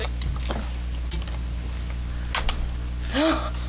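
A few sharp clicks and small handling noises over a low steady hum, then a short vocal sound near the end.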